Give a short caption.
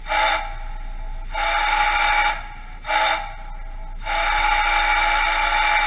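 A TCS WOW101 Steam V4 DCC sound decoder plays a Hancock-style three-chime steam whistle through a model locomotive's small factory speaker. It gives a series of long and short blasts of a deep chord, with steam hiss between them.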